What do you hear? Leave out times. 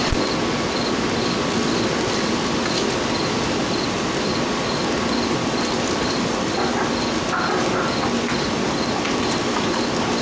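Night insect chorus.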